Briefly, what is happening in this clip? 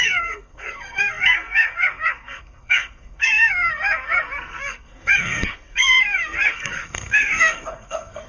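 Newborn puppy squealing and whining in quick, high, wavering cries. The cries come in bursts.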